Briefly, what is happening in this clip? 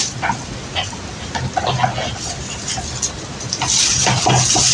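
Raffia being wound around a young pine branch by hand.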